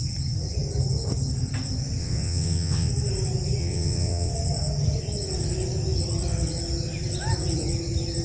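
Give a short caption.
Outdoor ambience: a high insect buzz in regular pulses, with bird chirps and crow caws now and then, faint distant voices, and a low steady rumble of wind or handling noise on the microphone.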